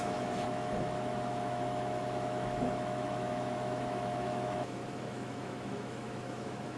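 Laboratory oven running with a steady fan-and-motor hum and a high whine. The whine cuts off about four and a half seconds in and the hum gets slightly quieter.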